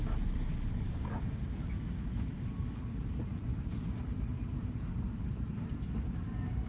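Steady low rumble of airliner cabin noise inside an Airbus A350-900, with a few faint light clicks.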